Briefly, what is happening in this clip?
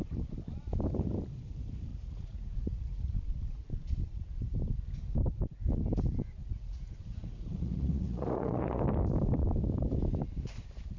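Wind buffeting a smartphone's microphone: a loud low rumble that rises and falls in gusts.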